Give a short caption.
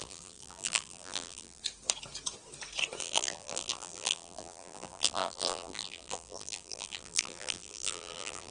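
Two people chewing maize-flour dhido and chicken curry, eaten by hand, with many sharp, irregular mouth clicks throughout.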